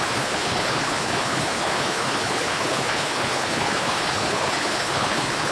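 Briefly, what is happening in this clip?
A cascading waterfall tumbling down rock ledges: a steady, unbroken rush of falling and splashing water.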